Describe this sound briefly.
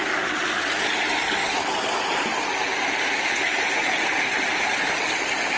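Water gushing steadily through a wooden canal lock gate and splashing into the lock chamber, a continuous rushing sound.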